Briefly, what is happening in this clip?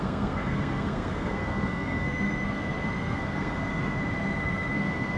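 Shinkansen train noise: a steady, loud rush of wind and rail roar.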